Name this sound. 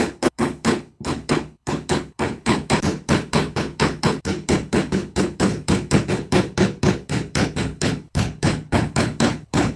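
hammer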